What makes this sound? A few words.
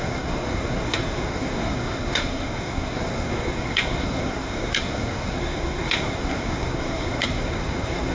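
axe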